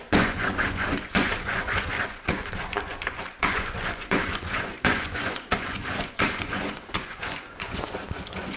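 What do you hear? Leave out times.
A hand brayer roller rolled back and forth over transfer paper pressed onto a gel-coated wooden coaster, pushing out air bubbles. It makes a continuous run of short rubbing strokes and clicks.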